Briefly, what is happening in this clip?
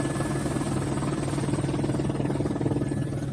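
Helicopter engine and rotor drone heard from inside the cabin, steady and loud.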